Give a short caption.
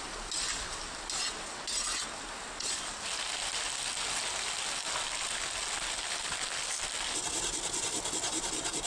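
Cubed potatoes going into a cauldron of meat frying in hot oil over a campfire.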